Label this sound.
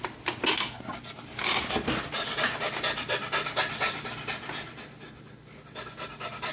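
dog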